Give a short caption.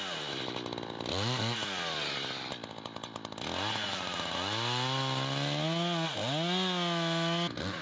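Two-stroke chainsaw cutting into a standing pine trunk to fell it, the engine rising and sagging in pitch over and over as the chain bites.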